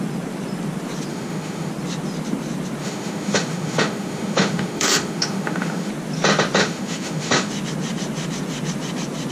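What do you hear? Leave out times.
Alcohol wipe rubbed over small painted steel parts, a fast scratchy rubbing.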